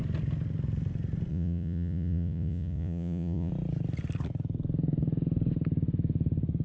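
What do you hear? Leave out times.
Beta RR250 two-stroke dirt bike engine running.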